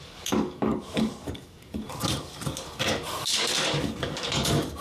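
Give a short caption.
Metal hand tools clinking, knocking and scraping on chrome bathtub fittings: a screwdriver at the overflow cover plate and a pipe wrench on the tub spout as they are taken off. Irregular short knocks.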